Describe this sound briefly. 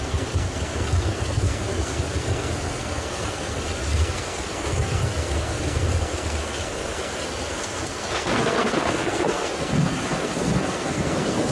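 Heavy rain pouring steadily during a thunderstorm.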